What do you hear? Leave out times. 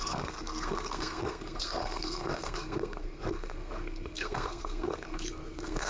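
Close-miked biting and crunching of a hard, crystalline pink sweet: a dense run of sharp crunches with chewing in between.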